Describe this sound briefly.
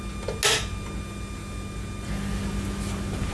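Ham radio station equipment being powered up.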